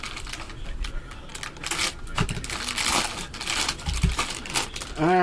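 Foil trading-card pack wrappers crinkling and tearing as packs are ripped open by hand, in a string of short, irregular bursts.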